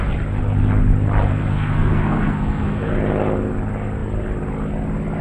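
P-51 Mustang's V-12 piston engine and propeller running in flight through aerobatic manoeuvres, the engine note shifting slightly in pitch.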